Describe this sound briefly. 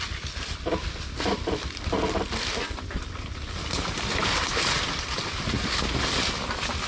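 Underbone motorcycle on a rough dirt trail.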